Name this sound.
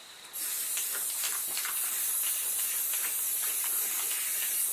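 spray can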